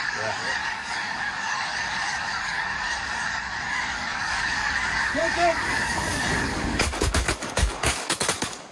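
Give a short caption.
A huge flock of snow geese calling without a break, a dense wall of honking and yelping.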